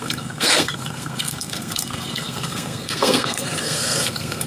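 Leaves and fresh vegetables rustling and crackling as they are torn and handled by hand, in a few short sharp bursts, the loudest about a second in. Chickens cluck faintly in the background.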